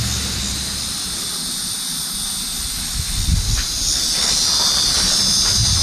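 Steady high-pitched insect chorus that grows louder about halfway through, with irregular low thuds and rumbles underneath.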